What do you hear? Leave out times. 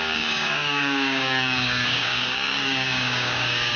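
Angle grinder with a thin cut-off disc running at full speed.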